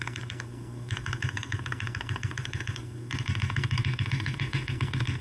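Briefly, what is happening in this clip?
Typing on a 60% mechanical keyboard with Cherry MX Black (retooled) linear switches lubed with Krytox 205g0, mounted on an aluminium half-plate with PBT keycaps.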